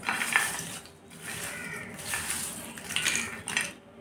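Crisp fried kucho nimki (small diamond-shaped fried dough snacks) being scooped and crushed by hand on a glass plate: dry crackling and rustling in several handfuls, the sound of their crispness. It fades out near the end.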